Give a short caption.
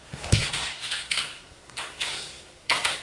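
Kitten's claws scrabbling and scratching at a fabric rug and the wooden floor in irregular flurries, with a few soft thumps as it tumbles and the rug shifts.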